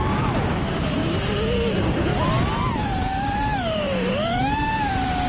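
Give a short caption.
FPV quadcopter's brushless motors and propellers whining.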